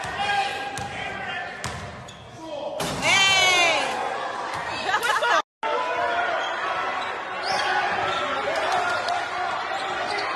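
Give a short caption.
Basketball bouncing on a hardwood gym floor, with voices shouting in an echoing hall.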